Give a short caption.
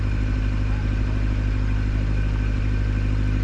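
Boat taxi's engine running at a steady speed: a constant low drone with a faint steady whine above it.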